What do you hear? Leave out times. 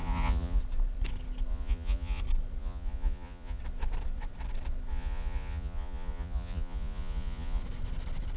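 HB graphite pencil scratching across drawing paper in many short, irregular strokes, over a steady low rumble and hum.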